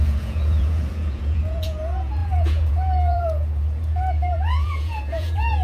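Steady low rumble of wind on the microphone. From about one and a half seconds in come several short animal calls that rise and fall in pitch, and a few sharp clicks.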